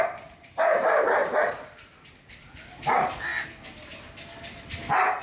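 German Shepherd barking at a crow perched on a wall: one bark at the start, a quick run of several barks about a second in, then single barks near three and five seconds.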